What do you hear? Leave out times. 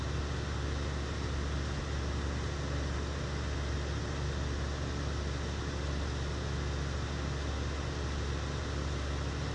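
Engine of an Altec grapple saw boom truck running steadily at a constant speed while the boom works.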